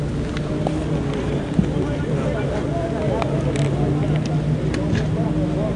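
Outdoor football practice-field ambience: indistinct distant voices calling out over a steady low mechanical hum, with a few brief clicks.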